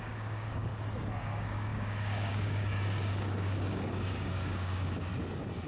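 Porsche 911 Carrera RS (993)'s air-cooled 3.8-litre flat-six driving past, its exhaust a steady low engine note. It swells to its loudest about two and a half seconds in, then drops slightly in pitch and fades as the car moves away.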